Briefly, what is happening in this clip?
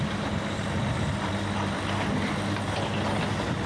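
A heavy diesel engine running steadily close by.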